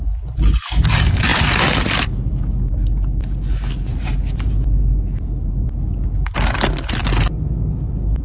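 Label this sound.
paper wrapper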